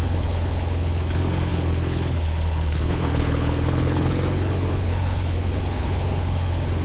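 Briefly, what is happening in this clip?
The 650 cc parallel-twin engine of a 1967 Triumph Bonneville T120 runs steadily under way, heard from the rider's helmet camera. The engine note rises and falls several times.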